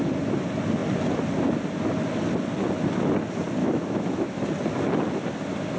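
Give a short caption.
Wind buffeting the microphone on the open deck of a moving river ferry, over the steady rush of water along the hull and the drone of the ferry's engines, with a faint steady whine running through it.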